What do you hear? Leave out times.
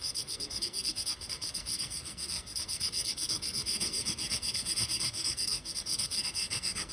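Graphite pencil faintly scratching on paper in quick back-and-forth shading strokes, stopping briefly a few times.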